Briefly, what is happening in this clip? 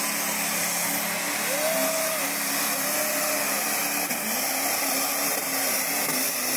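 Twin-turbocharged diesel pickup truck engine running flat out under full load while it drags a pulling sled down the track. The commentators put its boost at around 80 to 100 psi. The sound is loud and steady, with no let-up.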